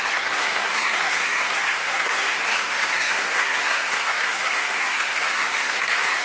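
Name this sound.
audience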